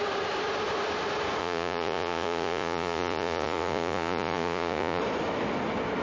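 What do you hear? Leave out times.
Moscow metro train pulling out of the platform.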